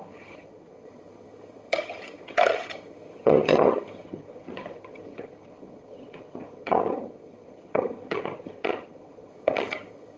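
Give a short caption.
A spatula clinking and scraping against a ceramic bowl as cream is scooped out and spread on a rolled sponge cake. The clinks come irregularly.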